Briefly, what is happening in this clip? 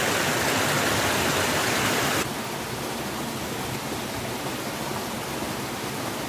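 Mountain stream water rushing steadily over rocks.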